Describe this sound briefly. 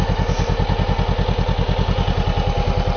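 Honda CB500X's parallel-twin engine running steadily at low speed, picked up close to the front wheel.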